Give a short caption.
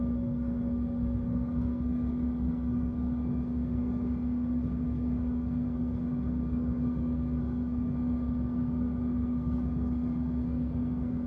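Steady cabin noise inside a Bombardier CRJ-200 in flight: the hum of its rear-mounted General Electric CF34 turbofans, with a strong low tone, over a rushing airflow hiss.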